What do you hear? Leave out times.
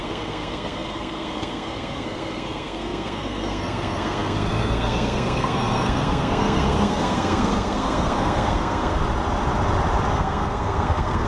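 Tyre roar and road noise with the engine running, heard from close under a moving Lexus GS sedan beside its front wheel.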